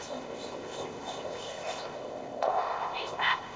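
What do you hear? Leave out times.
Curling players shouting short sweeping calls while their brooms scrub the ice ahead of a sliding granite stone.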